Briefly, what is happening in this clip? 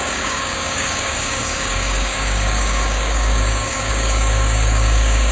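Peddinghaus ABCM 1250 beam coping machine running while its cutting torch burns through a steel beam: a steady mechanical hum and hiss.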